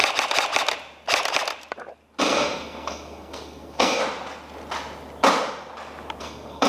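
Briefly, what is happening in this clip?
M4-style airsoft rifle firing, mostly in short rapid bursts of snapping shots.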